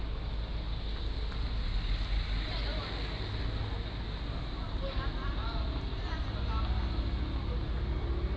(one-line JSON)
{"title": "Nangan Township, Taiwan - In the Street", "date": "2014-10-14 15:49:00", "description": "In the Street, small village", "latitude": "26.16", "longitude": "119.95", "altitude": "9", "timezone": "Asia/Taipei"}